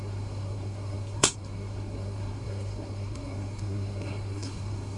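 Steady low electrical hum from the powered control board, with one sharp switch click about one and a half seconds in as a switch on the board is flipped.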